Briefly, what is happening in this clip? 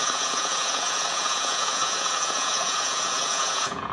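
Attack helicopter turbine and rotor noise, including a Ka-52's, running loud and steady across several spliced clips.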